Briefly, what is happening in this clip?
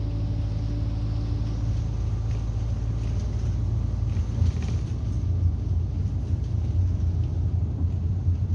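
Minibus engine and road noise heard from inside the passenger cabin while driving: a steady, loud low drone and rumble.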